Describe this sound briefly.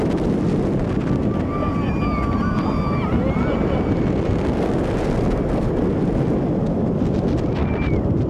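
Loud, steady rush of wind on a head-worn camera microphone in the front row of a Bolliger & Mabillard hyper coaster at speed, with the train rumbling along the steel track. Riders shout and scream briefly several times.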